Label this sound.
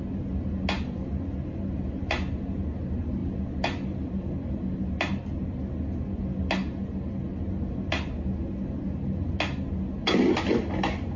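metronome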